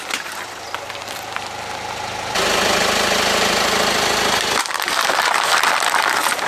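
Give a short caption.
Car engine idling as a tyre rolls slowly over plastic toys and objects, crushing them with repeated sharp cracks and snaps.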